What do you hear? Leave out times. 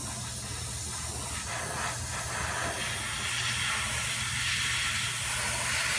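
Iwata airbrush spraying paint: a steady hiss of air over a low hum.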